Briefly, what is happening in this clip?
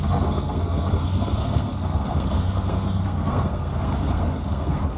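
The 2005 Pontiac Grand Prix demolition car's engine running steadily, heard from inside the stripped cabin as the car is driven. The car is running with a broken subframe, its engine dropped toward the ground.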